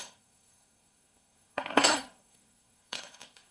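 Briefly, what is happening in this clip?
Small metal fittings and a wrench clinking against each other and onto a wooden workbench as they are handled: a few faint ticks.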